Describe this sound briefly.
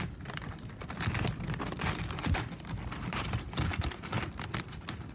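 9 mm plastic strapping band being threaded through a woven piece and pulled tight by hand: irregular light crackling, scraping and clicking of stiff plastic strips, with a few sharper clicks.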